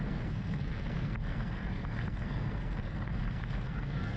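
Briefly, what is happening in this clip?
Wind buffeting an on-board camera microphone and tyre rumble from a mountain bike riding fast over a gravel track, a steady noise throughout.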